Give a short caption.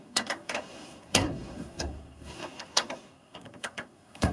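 Irregular knocks and clicks of things being handled and moved about, a few of them sharp and loud, with a mechanical rattle between them.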